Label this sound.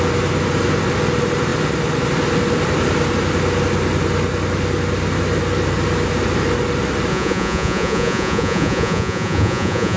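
diesel locomotive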